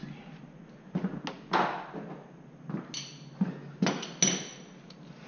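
Metal tools knocking and clanking on a car's rear brake caliper while the caliper bolts are worked loose: about ten sharp, irregular knocks, a few of them ringing briefly.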